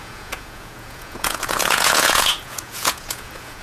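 A tarot deck being shuffled by hand: a quick run of rapid card flicks lasting about a second, followed by a few single card snaps.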